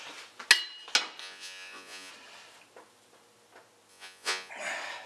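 A few sharp metal clanks and knocks from handling tools and clamps on a clamped steel frame, the loudest about a second in ringing briefly, with quieter clicks later.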